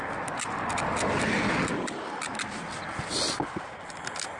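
Scattered light clicks and knocks of a metal workpiece and tools being handled, with one sharper ringing metal clink a little past halfway, over a background noise that swells and fades like a passing vehicle.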